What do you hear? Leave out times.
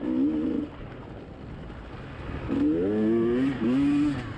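Dirt bike engine revving up and down over and over as the throttle is opened and closed, with a few brief dips where it backs off.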